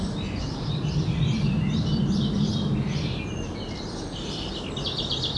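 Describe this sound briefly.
A nearly fledged European starling nestling begging for food.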